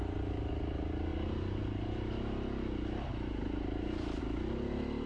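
Beta 390RR enduro motorcycle's single-cylinder four-stroke engine, its revs rising and falling as the bike is worked through a rut on a dirt lane, with a brief dip a little past halfway.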